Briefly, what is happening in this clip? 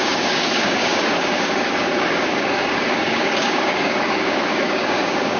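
Concrete mixer truck's engine running steadily with the drum turning while concrete is discharged down the chute, with a few scattered clicks and scrapes.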